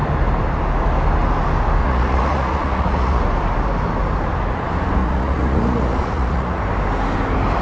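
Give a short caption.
Steady low rumble and hiss of vehicles in the open air, with no distinct engine note and no sharp events. The GMC Hummer EV rolling slowly forward is electric.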